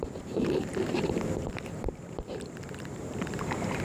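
Water washing and lapping along the fiberglass hull of a sea kayak as it is paddled, with about five sharp clicks or knocks in the first half.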